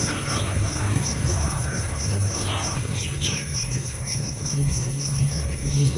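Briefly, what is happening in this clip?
Insects chirping in a steady, regular pulsing trill over a continuous high-pitched buzz, with a low rumble underneath for the first two thirds.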